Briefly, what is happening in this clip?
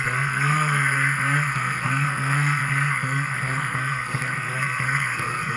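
Snowmobile engine running under the rider, its pitch rising and falling again and again as the throttle is opened and eased off, over a steady hiss of track and snow.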